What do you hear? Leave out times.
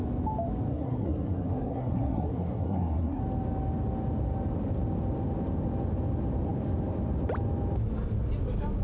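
Shanghai Maglev train heard from inside the cabin.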